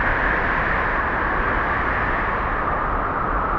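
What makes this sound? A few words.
tractor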